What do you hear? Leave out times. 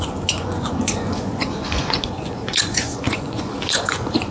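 Close-miked biting and chewing of mango jelly strips, with many short, sharp mouth clicks scattered throughout.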